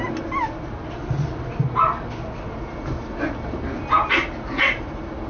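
Maltese puppy giving a series of short, high yips and barks, one falling in pitch near the start and the loudest about four and a half seconds in.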